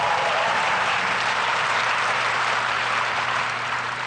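Audience applauding a line in a speech, the clapping fading away toward the end.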